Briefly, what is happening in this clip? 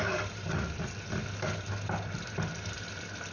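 Chili paste frying in oil in an aluminium pot, sizzling steadily.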